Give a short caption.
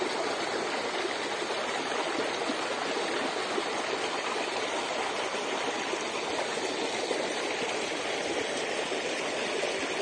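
Shallow rocky stream flowing steadily, water rushing and splashing over stones.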